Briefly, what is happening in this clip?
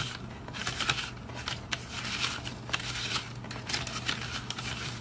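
Two stacked paper plates rustling and scraping against each other as they are turned by hand, in a run of short crinkly scrapes, over a faint steady hum.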